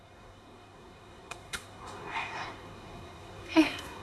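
A British Shorthair (British Blue) cat meowing: after two faint clicks comes a soft short meow about two seconds in, then a louder meow near the end.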